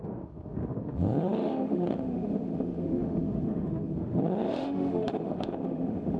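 2015 Ford Mustang GT's 5.0-litre Coyote V8 breathing through Roush axle-back mufflers, idling and revved twice. The first blip comes about a second in and the second around four and a half seconds in, each rising in pitch and falling back to idle.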